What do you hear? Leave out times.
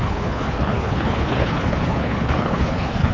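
Ocean surf breaking and washing up the sand, a steady rushing that swells and eases as each wave comes in, with wind buffeting the microphone.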